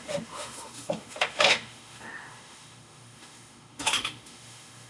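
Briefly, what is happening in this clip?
A long screwdriver backing screws out of a washing-machine valve wall box's cover plate: a run of short scraping and clicking sounds as the tip grinds in the screw heads.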